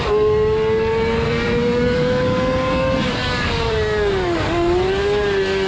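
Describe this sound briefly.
2007 Yamaha YZF-R6 inline-four engine at high revs around a race circuit. Its pitch climbs and falls repeatedly, with sudden steps at gear changes and a run of short dips while slowing late on.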